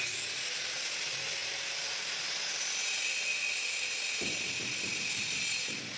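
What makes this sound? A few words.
power tool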